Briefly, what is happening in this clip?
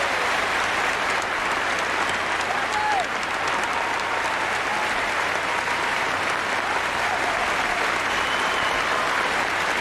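A large theatre audience applauding, steady sustained clapping from a full house that holds at one level throughout.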